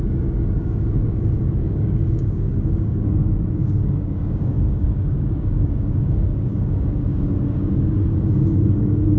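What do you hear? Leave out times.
Audi R8 V10 Plus's naturally aspirated 5.2-litre V10 heard from inside the cabin over steady tyre and road rumble, at moderate speed.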